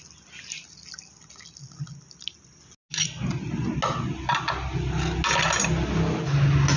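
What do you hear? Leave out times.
Metal spoons clinking and scraping against a bowl while a runny fish-paste sauce is stirred.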